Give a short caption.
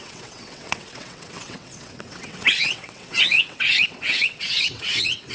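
Caught wild birds giving short, high-pitched squeaking chirps while being handled. A few scattered chirps come first.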